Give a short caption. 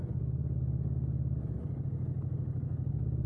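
Yamaha MT-07's 689 cc parallel-twin engine running at low speed, with small rises and falls in pitch as the throttle opens and closes.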